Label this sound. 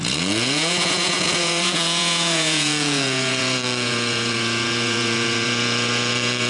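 fire pump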